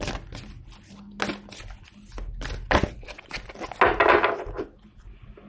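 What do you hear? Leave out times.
A deck of oracle cards shuffled by hand: a run of short card slaps and slides.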